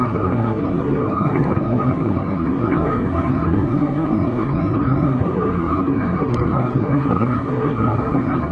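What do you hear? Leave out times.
Motorcycle engine running steadily while the bike is ridden, with road noise.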